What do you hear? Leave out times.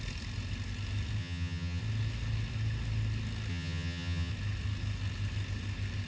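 Avro Lancaster's Merlin V12 piston engines running at idle, a steady low drone that slowly grows louder.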